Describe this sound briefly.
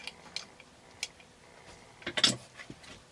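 A ratcheting torque wrench clicking in short, irregular runs as it turns a service-hole plug into an engine block.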